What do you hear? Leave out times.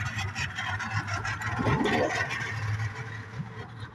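Small fishing boat's engine idling steadily with a low hum.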